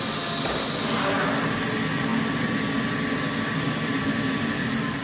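Commercial sweeping and mopping robot's motors running with a steady whirring hum; about a second in, its high whine gives way to a lower steady one.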